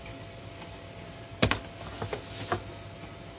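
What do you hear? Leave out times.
Handling noise.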